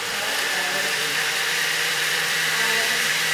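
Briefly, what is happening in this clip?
Countertop electric blender running at speed, blitzing strawberries, banana, mango, juice and yogurt into a smoothie: a steady motor hum under the churning of the contents.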